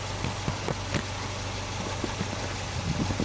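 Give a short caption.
Subaru Legacy 2.5GT's turbocharged EJ25 flat-four engine idling steadily, a low even hum.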